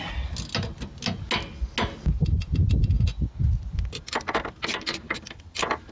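Ratchet wrench clicking in irregular runs as the 12 mm bolts holding a rear wheel hub are backed out, with light metal clinks; the clicks come thickest in the second half.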